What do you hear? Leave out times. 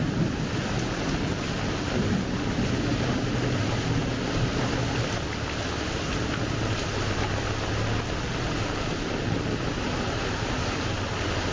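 Heavy tropical downpour: a loud, steady hiss of rain.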